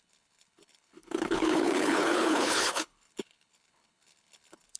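Packing tape ripped off a cardboard box in one long pull of about two seconds, followed near the end by a few light clicks.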